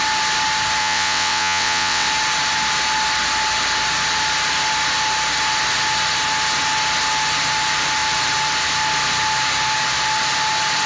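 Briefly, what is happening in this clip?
Sawmill band saw headrig sawing a Japanese kalopanax log on its carriage: a steady, loud hiss of blade and machinery.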